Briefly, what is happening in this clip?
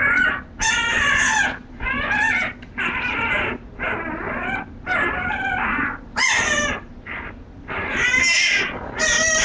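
Litter of young bulldogge puppies crying and squealing in a continuous run of short high-pitched cries.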